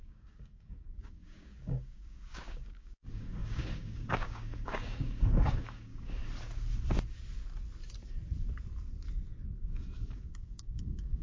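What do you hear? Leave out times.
Footsteps and scuffs of a hiker scrambling over rock and loose talus.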